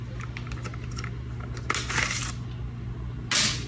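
A sharp click and about half a second of sliding scrape, then a second brief swish that fades out: a dark slide being drawn out of a plastic 4x5 sheet-film holder. Otherwise near silence.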